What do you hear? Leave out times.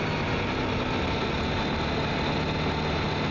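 Stels ATV 300B quad bike engine running steadily under way.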